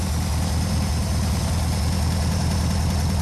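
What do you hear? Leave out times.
Air-cooled VW-type flat-four engine idling steadily.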